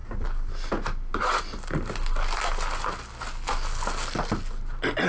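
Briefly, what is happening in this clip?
Plastic shrink-wrap being torn off a sealed trading-card box and crumpled.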